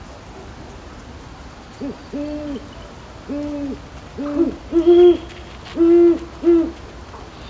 Soundscapes > Nature
Great horn owls and barn owl and Ruru, clear owls 08/15/2022
Great horn owls and barn owl and Ruru, clear owls